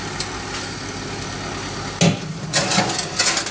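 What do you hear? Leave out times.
A steel powder-coating fixture holding a hairpin table leg is handled and loaded into a benchtop electric oven.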